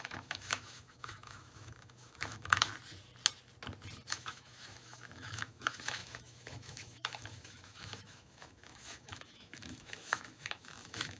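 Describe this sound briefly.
A sheet of paper being folded and creased by hand into a paper airplane: irregular rustles and sharp crinkles.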